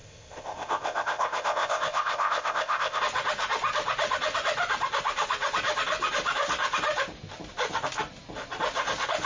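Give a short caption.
Wood chisel paring protruding dowel ends flush on a rubberwood rail.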